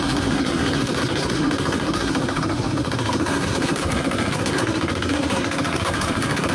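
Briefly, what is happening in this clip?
Kubota single-cylinder diesel engine of a Quick G1000 two-wheel walking tractor running steadily as the tractor pulls a plough through the soil.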